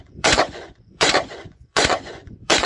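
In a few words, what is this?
pistol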